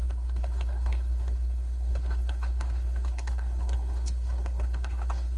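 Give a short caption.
Typing on a computer keyboard: irregular key clicks.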